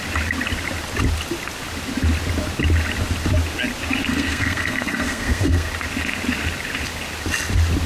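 Inflatable dinghy moving across calm water, with irregular low knocks and water sloshing against its tubes. Faint high chirps sound over it.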